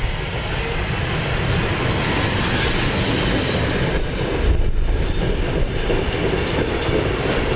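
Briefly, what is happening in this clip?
DB class 64 steam tank locomotive 64 518 approaching with a train of old passenger coaches and running past.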